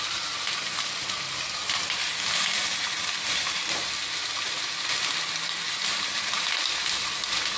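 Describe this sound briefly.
Pieces of silver catfish sizzling and crackling as they fry in a glass saucepan over a gas flame, with louder spurts of sizzle now and then as more pieces go into the pan.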